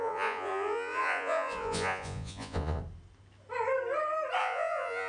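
A pack of Tamaskan dogs howling together, several voices overlapping and gliding up and down with yips mixed in: an impatient group howl while waiting to be fed and let out for a run. A few sharp knocks about one and a half seconds in, a short lull about two and a half seconds in, then the howling starts again.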